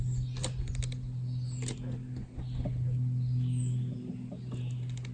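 Red-bellied woodpecker foraging in sunflower and mixed seed on a wooden feeder tray: scattered sharp clicks and seed rattles, over a steady low hum.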